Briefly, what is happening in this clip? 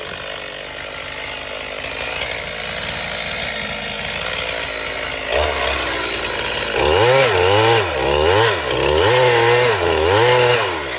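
Gas chainsaw cutting into the base of a eucalyptus trunk at full throttle, its engine note wavering slightly under the load of the cut.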